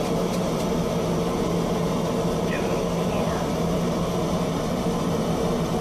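Propane torch burning steadily into a small KK-6 gas kiln: an even rushing noise with a low hum under it, the kiln lit and heating.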